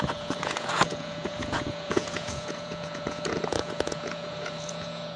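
Scattered small clicks and rustles from a camera being handled against FPV goggles, over a faint steady hum.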